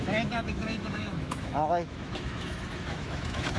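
Steady low rumble of motor-vehicle engines and road traffic close by, with a single sharp click a little under one and a half seconds in.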